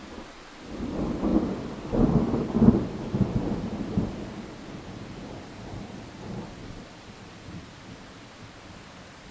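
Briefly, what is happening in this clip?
Heavy rain with thunder.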